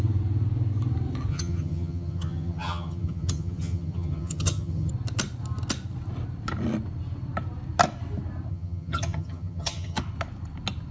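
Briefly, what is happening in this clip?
Small metal and aluminium parts of a staple gun clicking, knocking and scraping as they are handled and fitted together.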